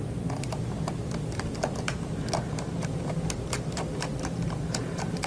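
A 4-mm hex driver tightening Allen screws into a metal plate: irregular light clicks and ticks as the bit turns in the screw heads, with two sharper clicks a little over one and a half seconds in, over a low steady hum.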